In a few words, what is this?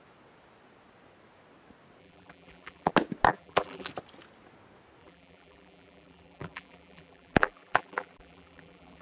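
stones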